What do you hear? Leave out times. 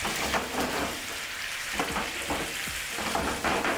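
Button mushrooms, garlic and red wine sauce sizzling steadily in a hot nonstick frying pan, with a few short louder sounds over the sizzle.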